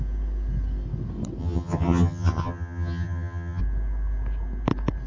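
Railway station ambience: a steady hum over a deep rumble, with a noisy stretch about two seconds in and a few sharp clicks and knocks, the loudest about five seconds in.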